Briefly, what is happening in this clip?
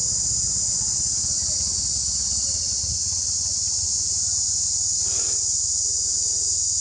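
Loud, steady, high-pitched insect chorus buzzing continuously, with a low rumble underneath.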